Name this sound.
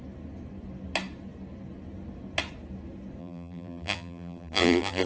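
metronome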